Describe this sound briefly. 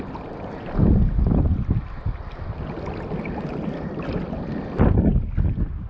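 Wind buffeting the microphone, with low thumps, and sea water sloshing around a rubber inner-tube float.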